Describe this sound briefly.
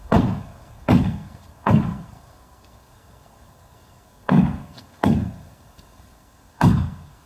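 Hammer blows on wood, driving a 2x4 lineal into the channel of a structural insulated panel.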